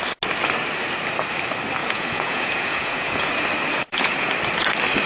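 Small waves lapping against a boat's hull, with scattered light ticks and splashes over a steady hiss; the sound drops out briefly twice.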